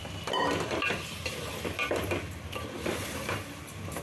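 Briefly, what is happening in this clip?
Wooden spatula stirring mutton pieces through thick masala and oil in a metal pot, with irregular scrapes and knocks against the pot.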